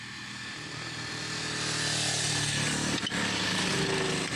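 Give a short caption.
Scattered metal clinks and knocks of a steel tyre lever working a tractor tyre's bead on its steel rim.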